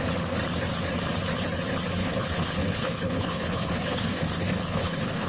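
1970 Plymouth Cuda pro street car's engine idling steadily, then fading out quickly near the end.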